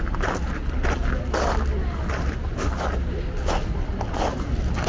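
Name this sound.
footsteps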